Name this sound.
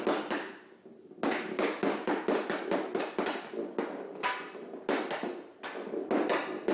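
hockey stick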